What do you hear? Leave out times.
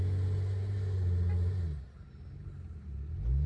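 Jeep Wrangler's engine revving hard as the vehicle struggles through soft dune sand.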